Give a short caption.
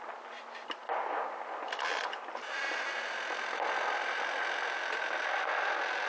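Consumer fireworks going off.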